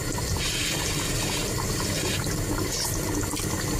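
Thick coconut-cream chicken curry simmering in a pan: a faint hiss and bubbling that swells and fades in patches.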